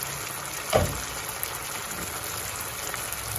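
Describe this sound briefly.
Sauce simmering in a wok, with a steady crackle and bubble.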